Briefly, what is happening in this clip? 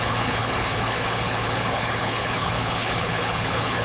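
Heavy farm machinery running steadily under load: a John Deere self-propelled forage harvester chopping maize, with a tractor hauling the trailer alongside, giving a constant deep engine drone with a steady hum.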